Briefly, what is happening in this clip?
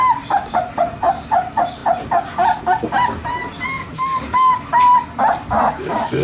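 A young puppy whining.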